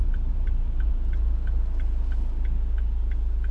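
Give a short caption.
Steady engine and road rumble inside the cabin of a 2010 Chevrolet Captiva 2.0 VCDi diesel driving at road speed.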